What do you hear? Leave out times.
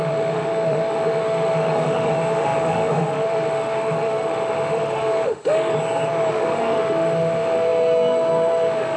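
Handheld immersion blender running in a pot of cooked tomatoes, puréeing them into sauce.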